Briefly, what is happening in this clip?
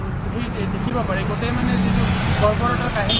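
A man talking over steady road-traffic noise, a continuous low rumble of passing vehicles.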